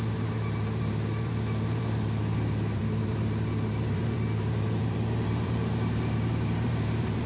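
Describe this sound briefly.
Cessna 172's four-cylinder piston engine and propeller droning steadily in cruise, heard inside the cabin as a deep, even hum.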